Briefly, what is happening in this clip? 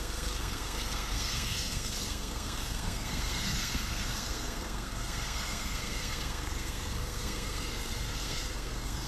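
Eurocopter AS365 Dauphin helicopter running on the ground with rotors turning as it taxis: steady twin-turbine whine over the rotor and Fenestron tail-rotor noise.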